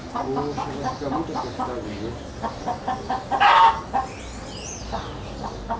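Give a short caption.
Backyard chickens clucking and cackling.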